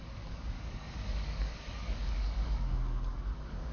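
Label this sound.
car traffic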